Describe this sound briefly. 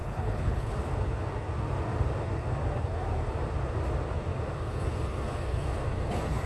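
Steady low rumble of a double-decker bus on the move, heard from inside: engine and road noise with a wash of hiss.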